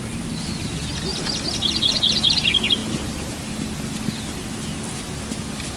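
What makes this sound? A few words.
bird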